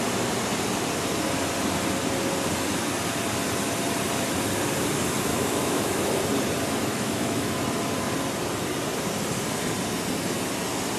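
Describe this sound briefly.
Colton single-arm sigma-blade mixer's electric drive and gearing running steadily: an even mechanical whirr with a faint hum.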